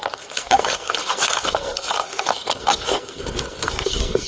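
Handling noise: a quick, irregular run of clicks and knocks, two of them louder (about a second in and near three seconds), with a low rumble near the end, from a camera being moved against the wire bars of a bird cage and its nest box.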